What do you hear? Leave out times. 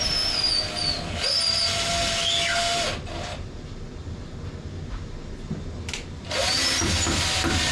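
Black and Decker cordless drill driving screws into the wooden base in about eight short bursts.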